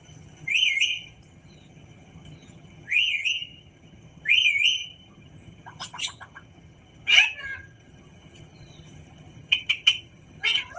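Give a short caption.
Alexandrine parrot calling repeatedly.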